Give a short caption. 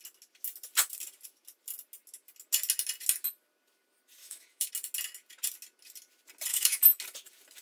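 Hand tools clinking and scraping on metal: a hex key being worked in the bolts of a homemade buggy's chain-drive spool bearing carrier. An irregular run of sharp metallic clicks and taps, with two short pauses.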